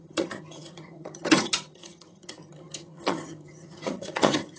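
Scattered light clicks and clatters of hands handling a CRT TV's circuit board and its wires, a few of them sharper knocks.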